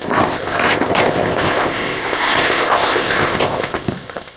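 Plastic tarpaulin boat cover rustling and crinkling as it is lifted and pulled back, with sharp crackles throughout.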